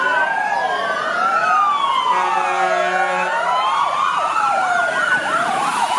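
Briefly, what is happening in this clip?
Several fire engine sirens wailing at once, their rising and falling pitches overlapping out of step.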